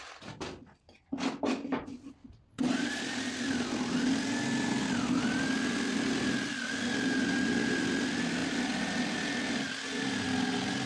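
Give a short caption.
An electric drill runs in a series of short bursts, each spinning up and winding down, as it bores into a thin wooden strip.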